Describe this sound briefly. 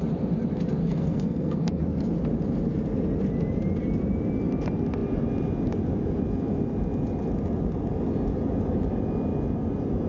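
Airbus A320 cabin noise heard from a seat over the wing.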